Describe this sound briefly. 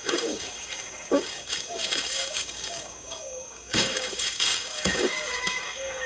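Machete chopping into a banana plant.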